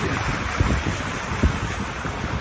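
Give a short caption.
Steady rushing wind noise on the microphone.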